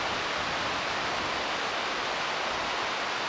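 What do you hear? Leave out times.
Steady rush of a shallow, rocky river, a continuous even wash of water.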